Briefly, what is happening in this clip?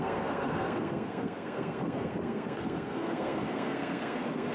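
Musashino Line electric commuter train pulling into the platform and braking to a stop.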